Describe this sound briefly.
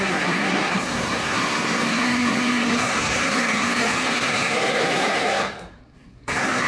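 Electric drill driving screws into pine crossbars.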